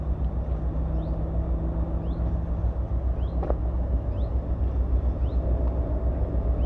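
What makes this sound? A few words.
diesel locomotive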